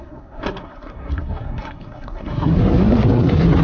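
Water lapping and slapping against a small sailboat's hull in short, irregular splashes. About two and a half seconds in, loud, low wind rumble on the microphone takes over.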